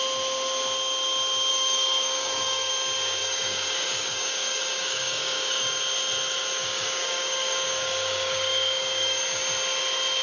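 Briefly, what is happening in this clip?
Radio-controlled MiG-15 model jet's ducted-fan power unit running at full throttle.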